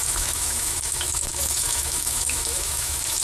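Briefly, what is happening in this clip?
Karemua (water spinach) leaf pakoras deep-frying in hot oil in a kadhai: a steady sizzle with scattered faint crackles.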